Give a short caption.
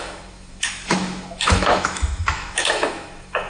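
Computer keyboard keys and mouse buttons clicking in short, irregular clusters.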